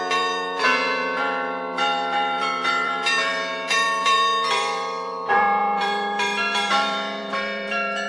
Bd Joseph Hentgès, Seclin, France - Collégiale de l'église St-Piat - Seclin
Collégiale de l'église St-Piat - Seclin (Nord)
Avec le Maître carillonneur Thomas Roeland.